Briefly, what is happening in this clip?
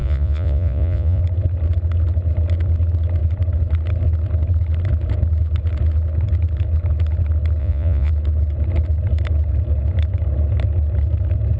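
Steady low rumble of wind and road vibration on a bicycle-mounted GoPro in its waterproof housing, with scattered light clicks of raindrops striking the case.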